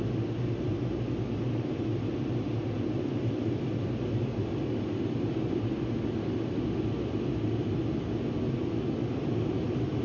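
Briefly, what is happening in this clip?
Tunnel car-wash equipment heard from inside the car's cabin as one steady rushing noise.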